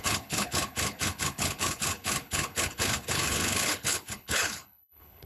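3/8-drive nano ratchet ratcheting quickly on a 12-inch extension and swivel, a rapid series of raspy strokes about six a second, backing out an exhaust flange bolt that has just been broken loose. About three seconds in the clicks run together into a steady buzz for a moment, then a few more strokes, and it stops about a second before the end.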